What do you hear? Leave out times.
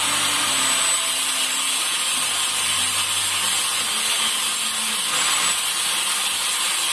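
Handheld electric angle grinder running with its disc against a metal rod, a steady high whine over a harsh grinding hiss.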